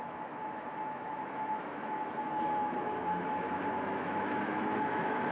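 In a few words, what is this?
train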